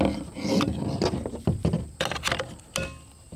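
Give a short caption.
Grand Power Stribog SP9A3 9mm carbine being reassembled by hand: a run of sharp clicks and knocks as the recoil spring goes in and the lower is fitted back onto the upper receiver.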